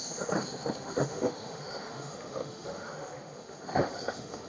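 Steady hiss of a handheld butane blowtorch flame held over Pernod-soaked hay and wood smoking chips in a clay pot, to set them alight. Scattered short crackles and clicks run through it, one stronger about four seconds in.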